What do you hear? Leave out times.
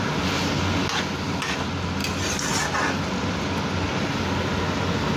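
Metal spatula stirring and scraping thick masala with potatoes and raw rice around a metal kadai, with a few sharper scrapes against the pan, over a steady hiss.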